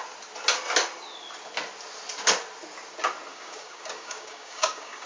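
Sharp, irregularly spaced clicks of wire strippers and pliers working the stripped ends of electrical cable at a metal junction box, about seven in all.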